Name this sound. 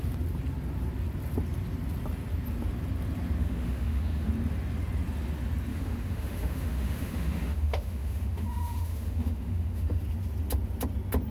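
cleaver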